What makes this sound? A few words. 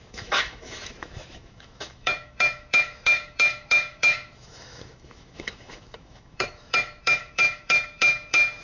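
hammer and anvil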